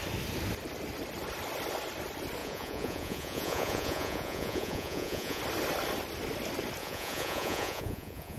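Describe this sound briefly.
Small wind-driven waves breaking and washing onto a river shore.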